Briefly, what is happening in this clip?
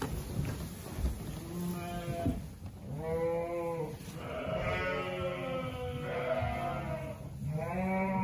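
Sheep bleating in a barn of ewes and young lambs.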